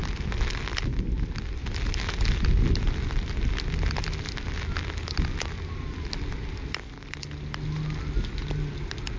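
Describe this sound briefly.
Heavy rain falling, with many sharp clicks from drops striking the camera, over a steady low rumble.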